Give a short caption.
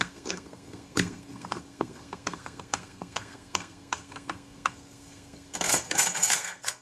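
Irregular light clicks and taps of a small metal tool and a Kodak Retina IIIc camera body being handled.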